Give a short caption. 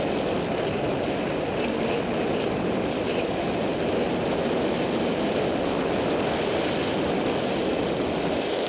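Dirt bike engine running steadily under way on a dirt singletrack trail, heard from the rider's helmet camera as a loud, even rush without pauses.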